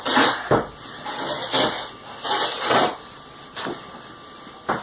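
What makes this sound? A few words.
cardboard box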